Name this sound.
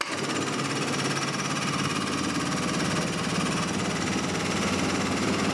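power tool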